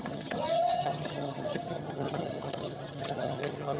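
A long knife chopping and cutting into a bubara (trevally) on a wooden chopping block: a run of irregular sharp chops, with voices in the background.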